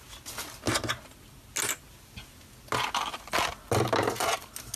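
Handling of a small shrink-wrapped Disney Doorables blind-box package. A few scattered short clicks and taps are followed by a louder plastic rustle about four seconds in.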